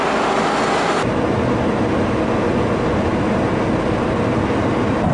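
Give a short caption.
Road noise of trucks on a highway.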